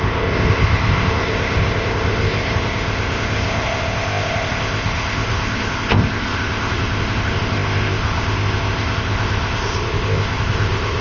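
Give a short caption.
CAT 312BL tracked excavator's diesel engine running while the boom and bucket are worked, with a steady low hum and a whine that rises and falls in pitch.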